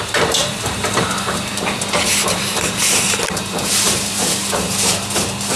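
Baumkuchen oven running, with a steady low hum while the spit turns the cake, and scattered clicks and knocks over it, the sharpest about three and a half seconds in.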